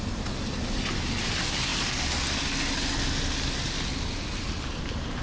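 A vehicle passing on wet asphalt: its tyre hiss swells and fades around the middle, over a steady rumble of wind on the microphone.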